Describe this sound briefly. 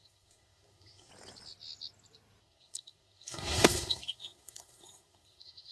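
European goldfinches giving short, high chirping calls.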